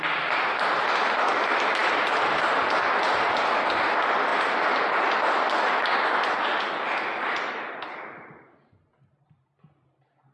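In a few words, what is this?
applause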